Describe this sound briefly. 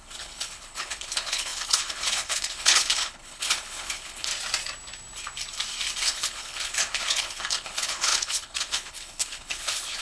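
Sheets of paper, letters and envelopes rustling and crackling as they are picked up, flipped through and sorted by hand, in short irregular bursts.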